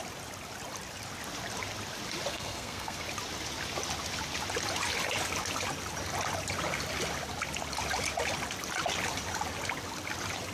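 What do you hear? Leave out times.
Shallow tidal river water trickling and lapping at the edge of a stony, muddy bank, with many small irregular drips and splashes.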